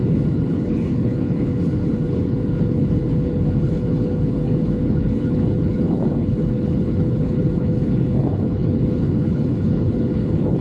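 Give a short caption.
Steady cabin noise inside a Boeing 737-800 in flight: the even drone of its CFM56-7B turbofan engines and the airflow, with a steady hum tone running through it.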